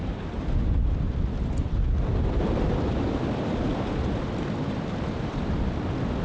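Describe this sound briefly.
Strong wind gusting through bare trees and buffeting the microphone.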